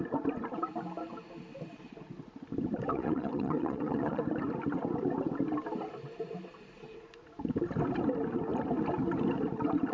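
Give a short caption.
Scuba diver breathing through a regulator underwater: a short thin hiss on each inhale.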